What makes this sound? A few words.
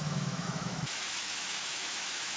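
waterfall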